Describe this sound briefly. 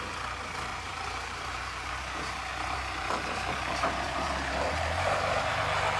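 Off-road trial truck engines working hard on a steep rocky slope, the revs climbing and falling as the trucks pull up the grade.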